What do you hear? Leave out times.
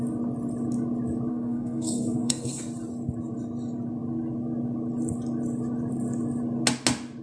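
A spoon scraping and knocking against a stainless steel pot as cooked rice is stirred and fluffed, with a handful of sharp clicks spread through, over a steady low hum.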